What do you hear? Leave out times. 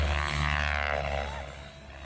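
Electric RC helicopter (Specter 700 with an Egodrift 4530 motor on 12S) flying 3D at a governed head speed of about 2200 rpm, its steady rotor and motor sound swelling and fading over and over as it manoeuvres and loads the blades.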